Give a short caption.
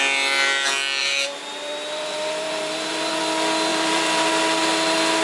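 Benchtop thickness planer running, its motor giving a steady whine.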